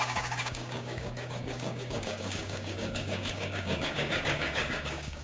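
A thin saw blade, held in the fingers, cutting through the neck of a plastic water bottle just below the cap. It rasps in quick, short back-and-forth strokes.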